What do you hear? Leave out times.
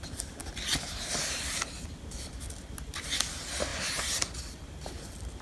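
Paper workbook pages being turned by hand: a series of soft rustles and page flips.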